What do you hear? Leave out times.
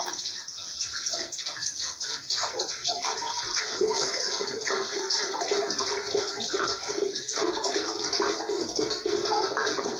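About a litre of water poured from a glass bottle into an open electric kettle: a continuous pour that grows steadily louder as the kettle fills.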